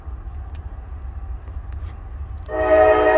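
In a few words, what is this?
train horn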